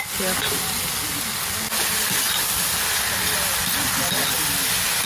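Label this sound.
frying food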